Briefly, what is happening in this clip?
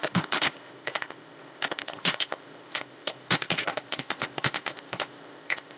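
Typing on a computer keyboard: irregular runs of quick keystrokes with a couple of short pauses.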